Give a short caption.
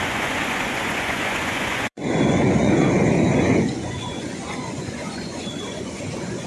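Several short outdoor clips joined by hard cuts, each carrying a steady rushing noise.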